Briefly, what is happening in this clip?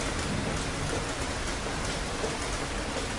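Steady rain falling.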